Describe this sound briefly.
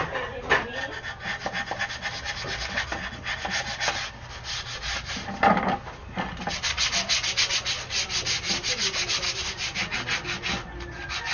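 Sandpaper rubbed by hand over a wooden frame in fast back-and-forth strokes, with a few brief pauses.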